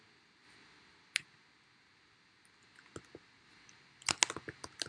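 Typing on a computer keyboard: a few separate clicks in the first three seconds, then a quick run of keystrokes near the end.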